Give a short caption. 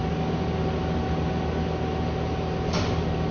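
Steady electrical hum with a few fixed tones from the Fanuc M20iA industrial robot and its R-30iB controller as the arm moves.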